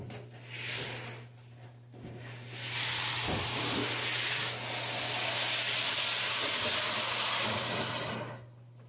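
A large cardboard bicycle box being dragged and slid over carpet: a rough scraping rustle that builds for several seconds and then fades, with a couple of light knocks as it is handled and set down.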